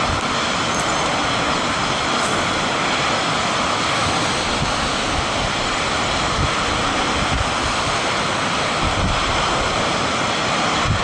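Steady wind rushing over the microphone, with a few low buffets near the end.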